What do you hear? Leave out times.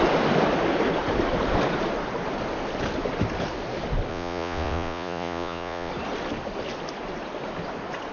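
Rushing river water.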